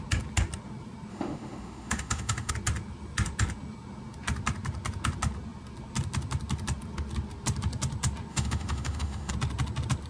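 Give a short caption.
EPSON Direct Endeavor NY40S laptop keyboard keys being tapped one after another.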